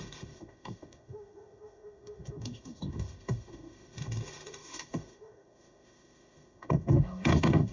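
Clicks and knocks of flat-pack shelf assembly: small metal screws and wooden dowel pegs handled, and laminated particleboard panels moved on the floor, with a louder cluster of knocks about seven and a half seconds in.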